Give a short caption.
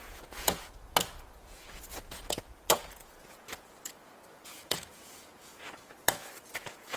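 Hatchet chopping into a dead wooden pole: about eight sharp strikes at irregular intervals.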